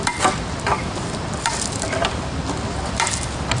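A few sharp, separate knocks or clicks, four of them spaced irregularly, over a steady outdoor hiss.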